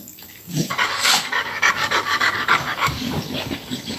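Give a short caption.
French Bulldog and Old English Bulldog panting and sniffing in uneven bursts as they play with kittens, with quieter pauses between.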